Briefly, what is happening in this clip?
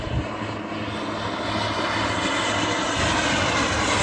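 Radio-controlled model BD-5 airplane flying passes overhead.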